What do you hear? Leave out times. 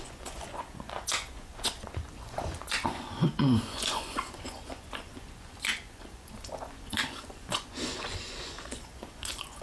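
Close-miked mouth sounds of a person eating: biting and chewing food.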